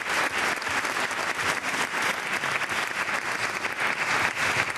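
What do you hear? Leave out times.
Audience applauding: dense, steady clapping from a room full of people.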